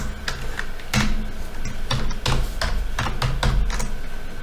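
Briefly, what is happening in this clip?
Typing on a computer keyboard: irregular keystroke clicks in short runs with pauses between.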